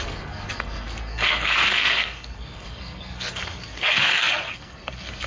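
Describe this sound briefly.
Corded electric hedge trimmer running, with three short, loud bursts as its blades cut through weeds and vine stems.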